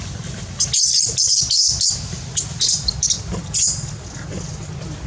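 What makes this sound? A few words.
animal calls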